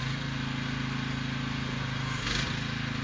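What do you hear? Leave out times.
AGT QH12R mini excavator running steadily while being worked, its small engine droning without a break.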